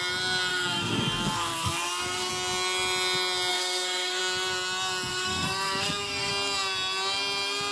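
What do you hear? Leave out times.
Electric hand planer planing a chamfer along a timber wall plate.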